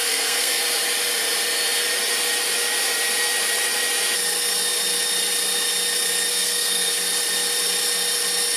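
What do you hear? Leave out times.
Electric stand mixer running steadily at top speed, whipping egg whites while hot sugar syrup is poured in for Italian meringue.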